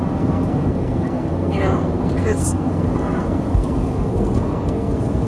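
Steady road and engine noise heard from inside a moving Toyota car's cabin, a low rumble with tyre hiss. A brief bit of voice comes about one and a half seconds in, and again just before the end.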